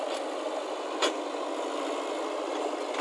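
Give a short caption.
JCB 3DX backhoe loader's diesel engine running steadily while the machine works earth.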